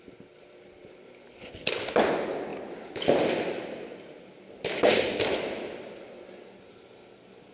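Paintball marker shots: about five sharp cracks in two clusters, around two and five seconds in, each ringing on in the echo of a large indoor hall.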